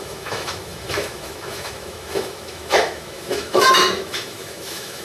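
Objects knocking and clattering as someone rummages for something, with scattered light knocks and a louder clatter with a brief ring about three and a half seconds in.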